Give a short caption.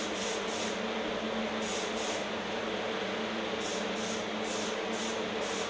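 Air-fed HVLP spray gun hissing in many short bursts as paint is sprayed onto an engine block, over the steady hum of an air compressor running.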